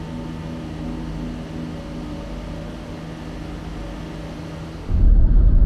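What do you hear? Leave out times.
A steady low hum with several held tones, like an engine running.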